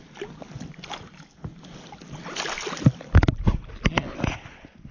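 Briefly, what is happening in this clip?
Water splashing and sloshing around a landing net holding a trout in shallow river water.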